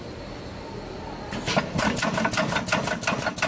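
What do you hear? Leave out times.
Fan-guard middle-ring spot welding machine running a weld cycle.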